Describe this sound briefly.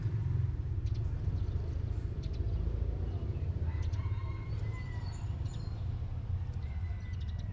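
Steady low rumble of street traffic.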